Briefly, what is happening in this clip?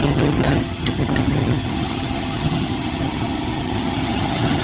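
Refuse truck running with a steady hum while wheelie bins are rolled across the road and tipped by the bin lifts into the hopper, with plastic rattles and clattering knocks.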